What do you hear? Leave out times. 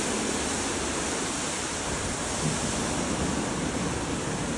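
WashTec gantry car wash running: a steady rush of water spraying onto the car together with its rotating brushes.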